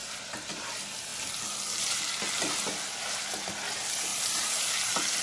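Diced vegetables with freshly added tomato, drumstick and curry leaves sizzling in a stainless steel pot as a steel ladle stirs them, with a few sharp clinks of the ladle against the pot. The sizzling grows louder about one and a half seconds in.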